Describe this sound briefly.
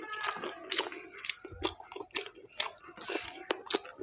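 Close-miked wet chewing and lip-smacking of a person eating a mouthful of rice mixed with urad (biulir) dal, with many short clicks and smacks.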